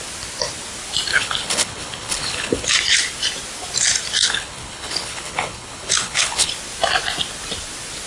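A Bible and loose papers being handled and gathered up at the lectern: a scattered series of short, crisp rustles and light clicks, picked up close by a clip-on microphone.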